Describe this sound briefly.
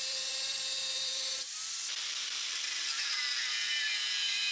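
Angle grinder cutting steel flat bar: a high motor whine over a loud hissing grind, the whine sagging in pitch each time the disc is pressed into the cut.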